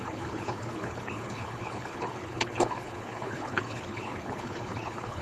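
Spiced fish broth simmering in a pan on a gas stove: steady bubbling over a low hum, with a few sharp pops about two and a half and three and a half seconds in.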